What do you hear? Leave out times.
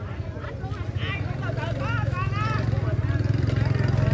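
A motorbike engine running close by.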